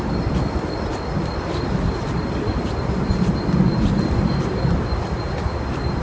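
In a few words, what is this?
footsteps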